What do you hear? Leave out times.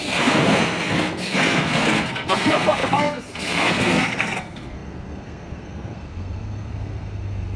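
A front-loading washing machine spins with a large stone in its drum. The stone hammers and rattles around inside in a steady loud clatter of repeated heavy bangs as the machine shakes itself apart.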